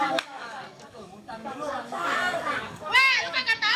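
Speech only: people talking, quieter for the first couple of seconds, then a loud, high-pitched voice breaks in about three seconds in.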